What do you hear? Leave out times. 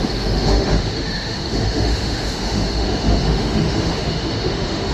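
Tram running on its rails.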